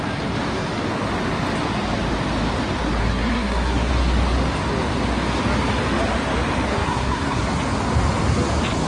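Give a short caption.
City street ambience: steady traffic noise.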